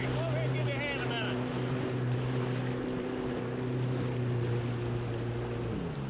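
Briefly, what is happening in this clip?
A motorboat engine running steadily.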